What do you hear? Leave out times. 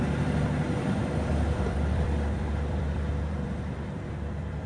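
LNER Peppercorn A1 Pacific 60163 Tornado working hard as it pulls its train away, its three-cylinder exhaust mixed with the rumble of the coaches over the pointwork.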